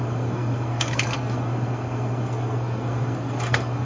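Small hard parts clicking and clinking as they are moved about on a workbench: a few sharp clicks about a second in and two more a little before the end, over a steady low hum.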